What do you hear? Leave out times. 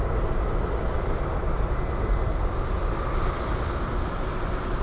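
Boeing 777 freighter's GE90 jet engines at take-off thrust during lift-off and climb-out, a steady rushing roar.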